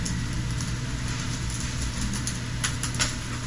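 Steady low room hum, with a quick run of keyboard key clicks about two and a half seconds in as a short command is typed.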